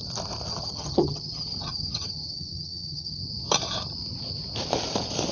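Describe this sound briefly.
Steady, high-pitched chirring of night insects, with a few small clicks as camping gear is handled.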